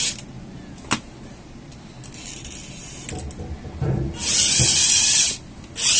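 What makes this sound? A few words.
toy motor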